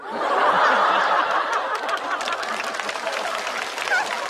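Studio audience laughing at a punchline, swelling sharply right at the start and loudest about a second in, then carrying on steadily.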